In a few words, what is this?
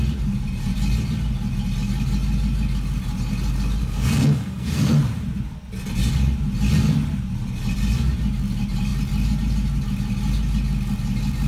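car engine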